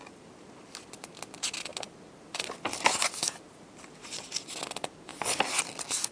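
Pages of a bound paper booklet being turned by hand: a few short, faint paper rustles and swishes, about three in all.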